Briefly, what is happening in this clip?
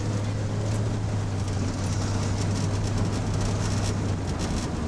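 Car driving, heard from inside the cabin.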